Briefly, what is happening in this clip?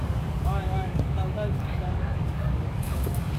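Live sound of a five-a-side football game on artificial turf: players' scattered distant shouts and calls, with a few sharp knocks of the ball being kicked, over a steady low rumble.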